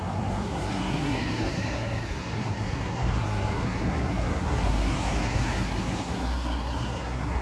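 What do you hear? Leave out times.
City street traffic: a steady hum of car engines and tyres.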